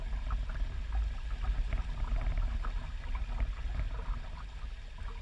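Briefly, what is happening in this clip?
Rushing mountain-stream water running steadily over rocks.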